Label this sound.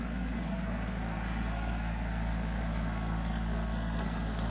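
tractor engine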